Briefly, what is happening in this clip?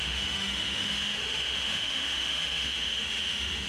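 Onboard sound of a 4Fun-class stock car racing: the engine note rises and falls in a repeating cycle as the car laps the oval, under a steady loud rush of wind and tyre noise.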